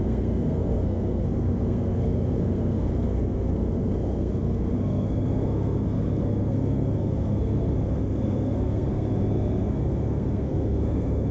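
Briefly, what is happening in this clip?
Rotax 912 flat-four engine and propeller of a Skyranger microlight running steadily on the approach to land, heard from inside the cockpit with wind rush.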